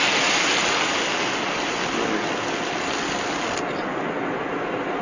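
Egg batter sizzling and crackling in hot oil in a small black pot, the sizzle dropping somewhat about three and a half seconds in; one short knock near the end.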